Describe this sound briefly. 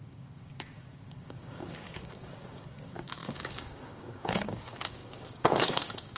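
Footsteps crunching over broken glass and debris.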